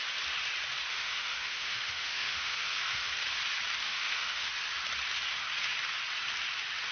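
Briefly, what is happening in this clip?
HO scale model freight trains running on sectional track.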